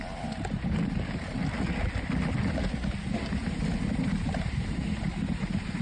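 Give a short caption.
Wind rumbling and buffeting on the microphone of a mountain bike moving along a dirt trail, with scattered light clicks and rattles from the bike over the rough ground.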